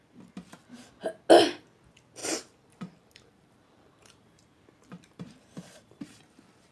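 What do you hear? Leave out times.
Close-up eating sounds: soft lip smacks and mouth clicks of a person chewing a handful of rice.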